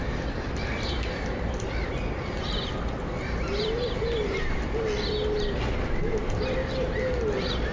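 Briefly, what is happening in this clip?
Birds chirping and calling in the trees over a steady low city hum.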